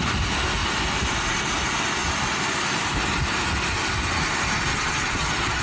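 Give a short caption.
CNC plasma torch cutting metal plate: the plasma arc and its air jet make a steady, unbroken hiss as the torch traces out shapes.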